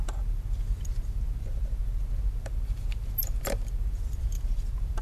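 Scattered small metallic clicks and taps from a screwdriver and tiny tri-point screws being worked out of a phone's internal metal bracket. The loudest click comes about three seconds in. A steady low hum runs underneath.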